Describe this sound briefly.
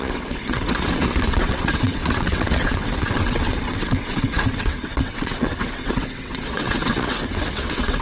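Mountain bike descending a dirt trail: knobby tyres rolling over dirt, rocks and dry leaves, with the bike's chain and frame rattling over bumps in constant clatter. Wind buffets the action-camera microphone with a low rumble.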